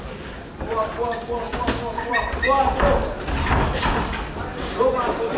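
Several voices shouting over one another, with several sharp thuds of kicks and punches landing, the strongest about three and four seconds in.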